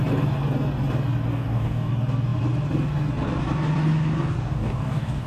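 A steady low engine rumble, like a motor vehicle running nearby, with a couple of faint knocks about four and a half seconds in from a cleaver on the wooden chopping block.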